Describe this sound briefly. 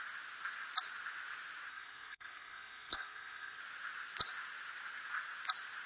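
Red bat (Myotis rufoniger) calls.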